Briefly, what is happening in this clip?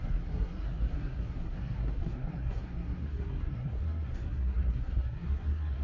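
Steady low rumble of city street traffic, with a few faint clicks scattered through it.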